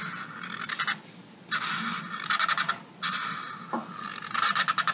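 Black marker pen drawing a spiky zigzag line, heard as faint scratching. It comes in three strokes, each ending in a quick run of short scratches as the pen zigzags.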